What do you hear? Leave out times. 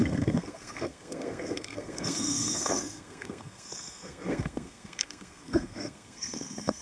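Underwater noise around a diver's camera.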